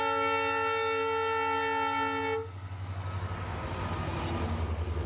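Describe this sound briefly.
WDP4D diesel locomotive approaching and passing.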